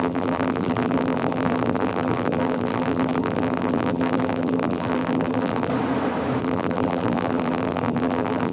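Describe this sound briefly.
Stationary locomotive running.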